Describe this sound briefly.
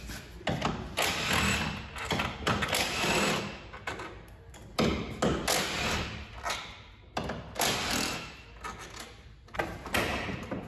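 Irregular clattering, knocking and scraping of plastic and metal parts as a crash-damaged car front end is taken apart by hand, with a few sharp knocks between quieter spells.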